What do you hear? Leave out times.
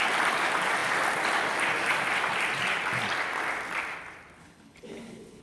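Audience applause breaks out as the final chord of the mountain dulcimers and guitar rings out.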